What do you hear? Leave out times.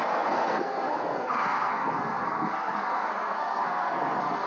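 Lorries and traffic passing on a main road with a steady rush of tyre and engine noise.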